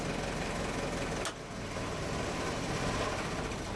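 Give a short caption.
Truck crane's engine and hydraulics running steadily as the boom pulls on a Spit FIX Z stainless wedge anchor set in rock.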